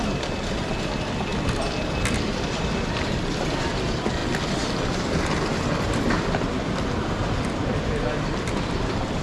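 Luggage trolley rolling steadily across a tiled airport terminal floor, a continuous low rumble with a few small clicks. Under it runs the murmur of a busy terminal hall with distant voices.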